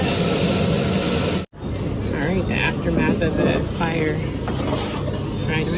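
Gas wok burners and flaming woks hissing and sizzling in a steady, loud rush that cuts off abruptly a little under two seconds in. After that, quieter room sound with people's voices.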